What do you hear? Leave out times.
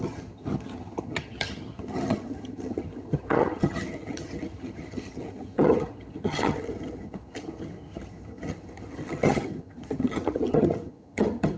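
A cardboard shipping box being handled and rummaged through: rustling and scraping with several sharp knocks.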